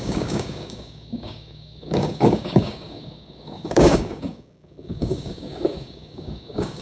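Cardboard box and packing being handled, with scattered rustles and knocks and one louder scrape or thump about three and a half seconds in.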